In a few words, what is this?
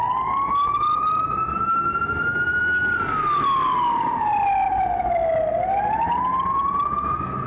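siren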